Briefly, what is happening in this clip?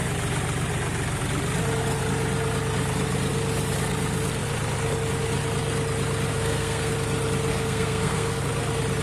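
A John Deere tractor's diesel engine running steadily under load, with the rear tyre churning through mud and splashing water.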